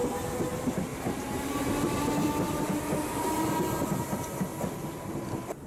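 Merseyrail electric multiple unit pulling out along the platform: its traction motors whine in a slowly rising pitch over the rumble and clatter of wheels on rail joints. The sound cuts off suddenly about five and a half seconds in.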